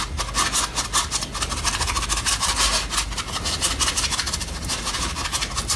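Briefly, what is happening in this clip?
Foam brush dabbing and scrubbing paint onto a stretched canvas.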